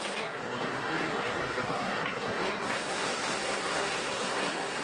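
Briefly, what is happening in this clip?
Regional passenger train approaching through a station, its wheels clattering and hissing on the track.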